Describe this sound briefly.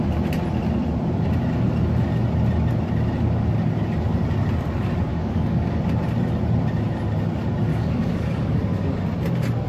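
Cummins Westport ISL-G natural-gas engine of a New Flyer XN40 transit bus idling steadily at its rear, a constant low drone.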